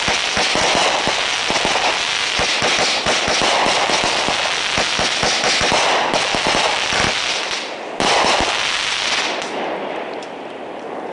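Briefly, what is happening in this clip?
Shelton's Enforcer 200g fireworks cake firing its shots at a fast machine-gun pace. A brief high hiss comes first.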